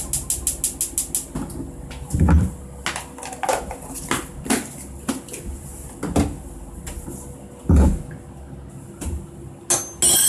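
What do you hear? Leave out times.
Home cooking sounds as a pot of napa cabbage is seasoned and filled: scattered knocks and clatter of containers and the pot.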